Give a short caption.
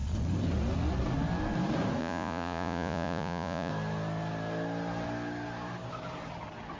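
Car doing a burnout: the engine revs up and holds at high revs while the spinning tyres squeal.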